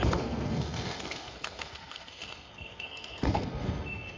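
Firecrackers going off in burning stalls: two loud bangs, one just after the start and one near the end, with scattered sharp pops and crackles between them.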